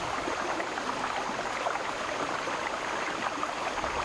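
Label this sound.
stream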